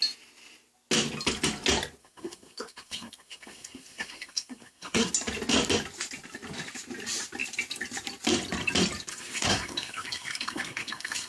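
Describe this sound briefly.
Irregular clinks, clicks and knocks of glass liquor bottles and plastic pour caps being handled and seated upside down in a tap machine.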